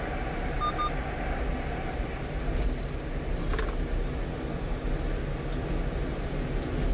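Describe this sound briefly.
Cab noise of a 1-ton truck cruising on the expressway: a steady low rumble of engine, tyres and road.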